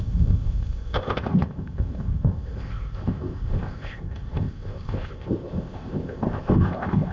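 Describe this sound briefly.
Sounds aboard a small fishing boat on open sea: water against the hull and wind buffeting the microphone.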